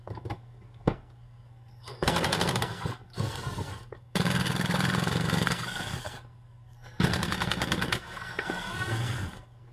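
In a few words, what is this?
cordless driver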